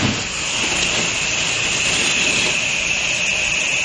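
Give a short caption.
Pressure washer spraying.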